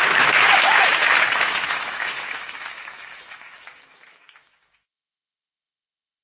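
Crowd applauding, with a few short cheers near the start, fading out over about four and a half seconds.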